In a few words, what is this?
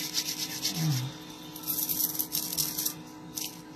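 hands rubbing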